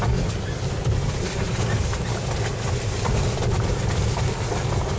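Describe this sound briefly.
Land Rover 4x4 driving slowly along a rough, rutted forest track, heard from inside the cabin: a steady low engine and tyre rumble with frequent knocks and rattles as the suspension takes the bumps.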